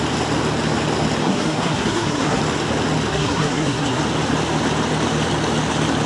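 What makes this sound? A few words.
skid steer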